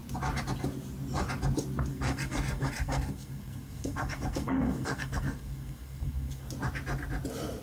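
A coin scratching the scratch-off coating from a scratchcard in many short, faint strokes, with one louder scrape about four and a half seconds in.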